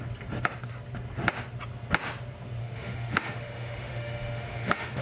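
About six sharp knocks at uneven intervals over a steady low hum.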